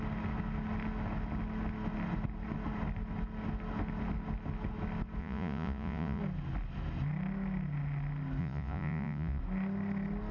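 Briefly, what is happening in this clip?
Race boat's engine running hard at a steady high pitch, heard from the onboard camera.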